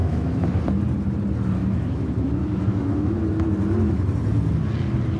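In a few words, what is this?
race car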